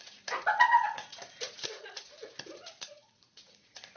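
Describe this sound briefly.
Popcorn kernels popping in an uncovered stainless-steel saucepan over a gas flame.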